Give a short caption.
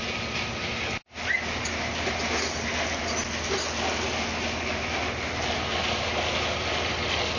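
Sinotruk dump truck's diesel engine running steadily with its newly fitted fan belts driving the fan and accessories.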